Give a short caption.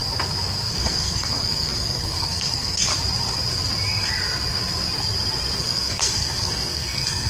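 Forest insects.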